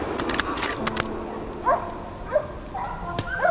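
A single gunshot from a hunting gun, its report dying away over about a second, followed by a few light clicks. Short yelps from a hunting dog come a few times later.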